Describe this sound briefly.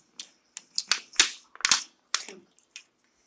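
Crunching and crackling of eating close to the microphone.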